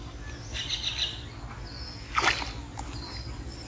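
Small birds chirping, with a brief rush of water about two and a half seconds in as a cast net is hauled up out of a pond.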